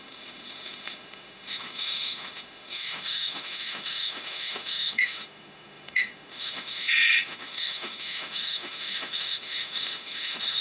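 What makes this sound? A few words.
servo motor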